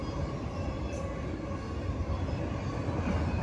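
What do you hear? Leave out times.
A train running past on the rails: a continuous running noise of wheels and cars that swells and eases several times, with faint steady high tones over it.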